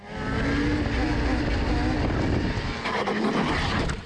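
Yamaha Banshee's two-stroke twin engine running hard at high revs, its pitch wavering, with heavy wind noise on the microphone; in the last second the sound turns rougher and noisier as the quad goes over backwards in a wheelie.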